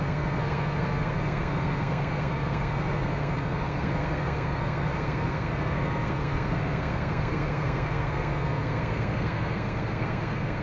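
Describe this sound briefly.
Steady low drone of a semi-truck's engine and road noise heard from inside the cab while cruising at highway speed.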